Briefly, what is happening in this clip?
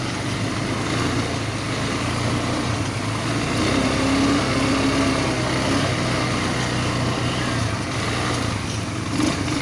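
ATV (quad bike) engines running steadily as the bikes are ridden along a dirt track, a continuous motor hum with rushing noise over it.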